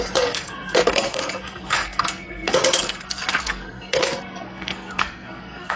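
Ice cubes dropped one at a time into a plastic tumbler, about a dozen sharp clinks at uneven intervals.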